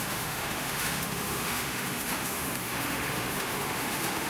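Folded banana roti frying on a flat street-cart griddle, sizzling steadily with fine crackles.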